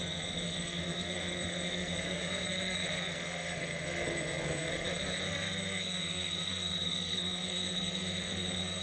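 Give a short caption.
A homebuilt Aeroquad multicopter's electric motors and propellers whirring in flight, heard from a camera on board.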